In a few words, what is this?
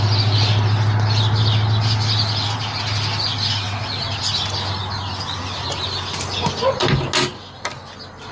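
birds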